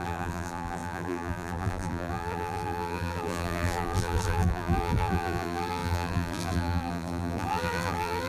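Electric motor and geartrain of a scale RC rock crawler (Axial SCX10 II Jeep Cherokee) whining as it climbs rock, the pitch rising and falling with the throttle. Low buffeting comes about halfway through, and the whine fades near the end.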